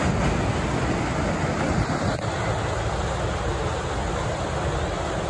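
Steady, loud rush of falling and splashing water from a water-park slide or water feature, broken by two split-second dropouts, one near the start and one near the end.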